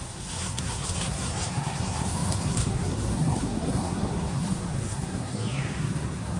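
Outdoor ambience: a steady low rumble with a few faint crackles of dry leaves.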